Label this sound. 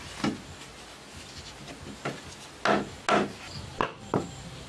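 wood knock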